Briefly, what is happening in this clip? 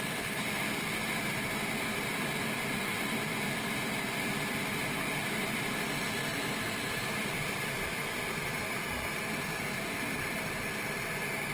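Steady jet engine and airflow noise heard inside the cockpit of a MiG-29UB in flight, from its two Klimov RD-33 turbofans.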